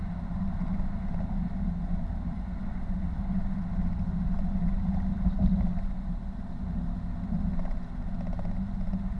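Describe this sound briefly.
Car driving on a freeway, heard from inside the cabin: steady road and engine noise with a low drone.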